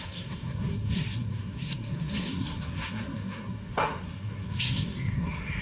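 Scattered drips and pattering of water over a steady low rumble, with one sharp tap about four seconds in and a faint wavering tone near the end.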